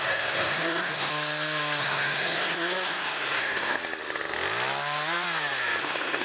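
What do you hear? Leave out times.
Small two-stroke chainsaw revved in about five rising-and-falling bursts.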